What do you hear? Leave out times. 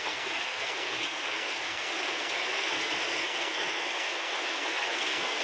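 Rain falling steadily on wet concrete and puddles: an even hiss that keeps up without a break.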